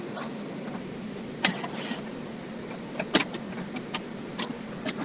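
Steady running noise inside a passenger train carriage, with a few scattered light clicks.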